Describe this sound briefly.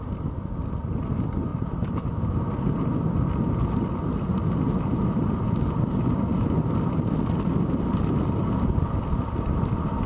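Wind rushing over a handlebar-mounted GoPro Hero 2 as the bicycle picks up speed from a stop.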